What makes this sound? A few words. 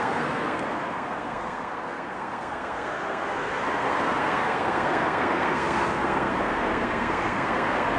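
vehicle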